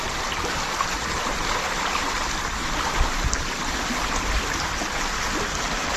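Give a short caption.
Steady rushing of a fast-flowing river running high and fast after recent rains.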